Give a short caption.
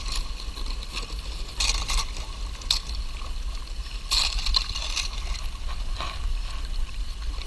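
Kayak paddling: the paddle blades dip and splash at irregular strokes, with water moving along the hull and a steady low rumble.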